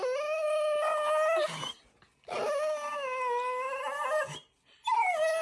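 Golden retriever squealing in excited greeting: three long, high whining squeals with short breaths between, the pitch wavering slightly within each.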